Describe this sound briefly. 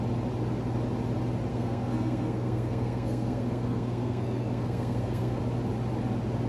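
Steady low electrical hum of laundry-room machinery, with a few brief knocks and rustles as clothes are loaded into a top-loading washer.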